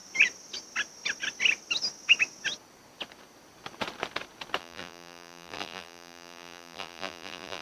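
Bulbuls calling in quick, sharp chirps for about three seconds over a steady high buzz. After that come scattered light taps and flutters as a bird moves about on a bamboo trap cage.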